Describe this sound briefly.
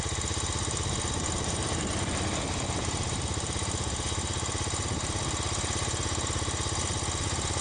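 Small Honda engine running steadily close by, with an even, fast low pulse.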